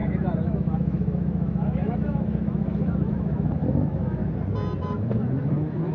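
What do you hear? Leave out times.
A motor vehicle's engine running with a steady low hum.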